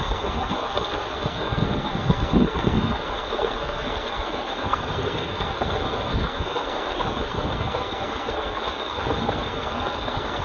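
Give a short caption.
River water flowing steadily.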